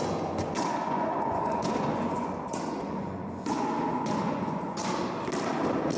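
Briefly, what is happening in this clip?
Racquetball rally: the ball hitting racquets, walls and floor in a series of sharp impacts at irregular intervals, each ringing on in the echo of the enclosed hard-walled court.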